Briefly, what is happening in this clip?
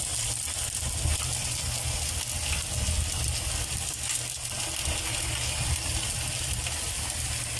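Kolduny, potato pancakes stuffed with minced meat, frying in vegetable oil in a frying pan: a steady sizzle with many small crackles and pops.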